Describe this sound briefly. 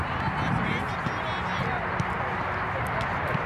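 Indistinct chatter of sideline spectators and players at an outdoor soccer game, a steady wash of distant voices.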